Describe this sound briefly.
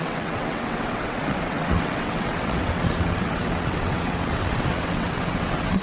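Steady rushing of a waterfall's water pouring over rocks.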